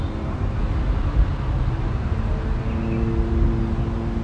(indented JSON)
{
  "title": "heiligenhaus, am alten steinbruch",
  "date": "2008-07-02 22:43:00",
  "description": "flughimmel und vogelstimmen im talecho des alten steinbruchs, morgens - dazu das lärmen von zweitaktern und einem ferngesteuerten modellflugzeug\nproject: :resonanzen - neanderland - soundmap nrw: social ambiences/ listen to the people - in & outdoor nearfield recordings, listen to the people",
  "latitude": "51.31",
  "longitude": "6.95",
  "altitude": "120",
  "timezone": "Europe/Berlin"
}